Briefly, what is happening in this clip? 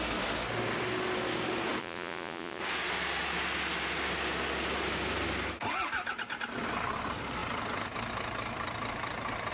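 Heavy diesel trucks passing on a wet road: a steady low engine hum under a broad wash of tyre and rain noise.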